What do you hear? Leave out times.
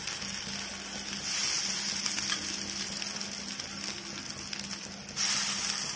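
Batter sizzling in oil as mini dosas fry on a cast-iron tawa.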